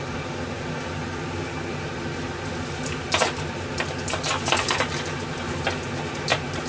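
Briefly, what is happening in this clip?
Pan of nishime (root vegetables in dashi) starting to simmer on a gas stove: a steady low hum with scattered small pops and clicks.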